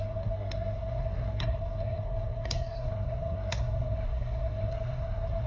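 Plastic clips of a smartphone's housing snapping into place as it is pressed shut by hand: about five short sharp clicks in the first four seconds, over a steady electrical hum with one constant tone.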